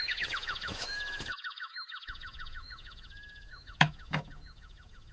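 Ambient wildlife calls: two overlapping trills, one higher and one lower, each a short hooked note followed by a fast, even rattle of about ten pulses a second, repeating throughout. Two sharp knocks land close together near the end.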